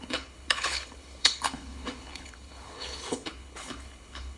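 Close-miked mouth sounds of a person chewing papaya salad: wet chewing and lip smacks, with a few sharp clicks of cutlery.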